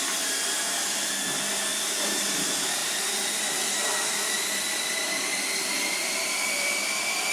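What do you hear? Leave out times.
Power tool from nearby construction work, its motor running with a high whine and hiss that picked up just before.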